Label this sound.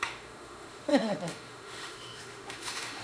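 overlock machine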